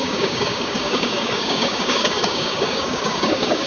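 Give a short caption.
Gas burner heating a pot of molten lead, giving a steady low rushing noise.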